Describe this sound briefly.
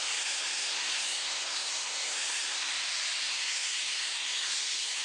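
Garratt steam locomotive (NRZ 16A class, 2-8-2+2-8-2) hissing steam loudly and steadily, with no exhaust beat.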